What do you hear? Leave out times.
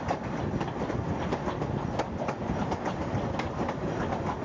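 A train running along the track: a steady rolling noise with a dense, continual run of wheel clicks on the rails.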